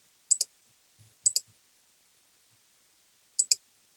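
Computer mouse clicking through presentation slides: three sharp double clicks, the first two a second apart and the last about two seconds later, over near silence.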